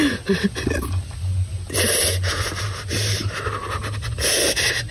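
A man breathing hard and panting in the cold of an ice-water bath, with a few heavy breaths, two of them louder.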